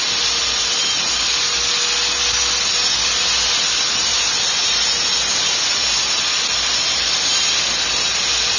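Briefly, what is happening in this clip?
Angle grinder with a cutting disc running steadily while cutting a groove into a plaster wall, a constant motor whine under a gritty hiss of the disc in the wall.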